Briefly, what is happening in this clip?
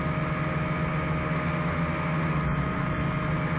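Camera drone's electric motors and propellers whirring steadily in flight, heard from its onboard camera.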